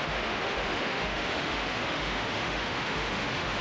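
Falcon 9 first stage's nine Merlin engines at liftoff, an even, steady rushing noise as the rocket climbs off the pad. It cuts off suddenly just before the end.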